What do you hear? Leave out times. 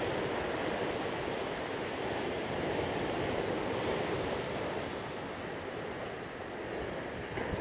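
Ocean surf washing on a beach: a steady rushing noise that swells and eases slowly.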